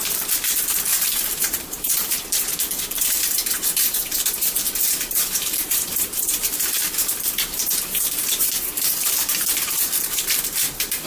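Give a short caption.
Plastic wrapper crinkling and crackling as it is worked open by hand, with close chewing and fork-on-plate sounds. Many quick clicks run throughout with no steady beat.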